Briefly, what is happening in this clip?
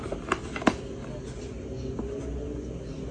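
Light scattered clicks and taps of hands handling food and a clear plastic container at a platter.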